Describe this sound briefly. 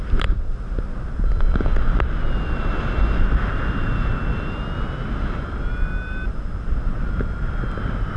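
Wind buffeting a GoPro Hero 3 on a paraglider in flight.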